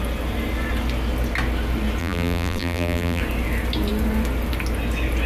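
Egg-battered green bean bundles frying in shallow oil in a skillet: a steady hiss with scattered crackles and pops, one sharper pop about one and a half seconds in.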